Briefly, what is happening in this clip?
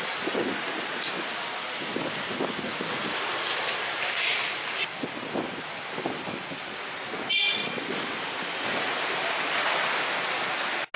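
Outdoor background noise.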